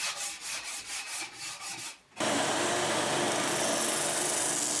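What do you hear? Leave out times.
Shinto saw rasp filing a curved hardwood mallet handle in quick rhythmic strokes, with a few short pauses.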